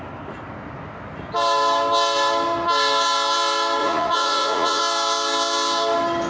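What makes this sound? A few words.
train horn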